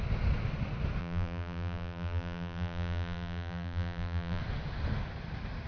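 Wind buffeting the microphone, a heavy irregular low rumble, over a steady faint hiss.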